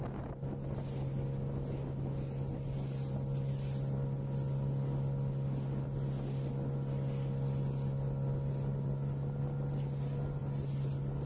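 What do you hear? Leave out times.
Outboard motor of an inflatable boat running steadily under way, a constant low drone that holds one pitch throughout, with wind buffeting the microphone.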